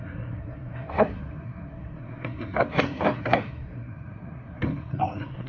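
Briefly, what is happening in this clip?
Outdoor ambience: a steady low hum with scattered sharp clicks and knocks.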